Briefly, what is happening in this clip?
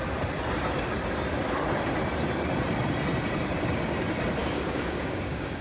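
Freight train's boxcars and tank cars rolling past: a steady rumble of steel wheels on the rails.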